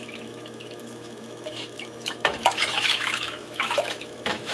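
Milk poured from a plastic jug into a plastic measuring cup, then the cup tipped into a pot of milk. The pouring and splashing are faint, with the clearest splash about two and a half seconds in.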